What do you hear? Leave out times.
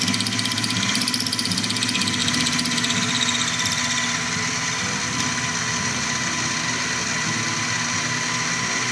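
Small bench milling machine running with an end mill in the spindle, a steady motor drone and whine.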